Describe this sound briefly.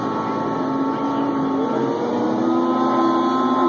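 Snowmobile engine running at steady high revs as the sled skims across open water.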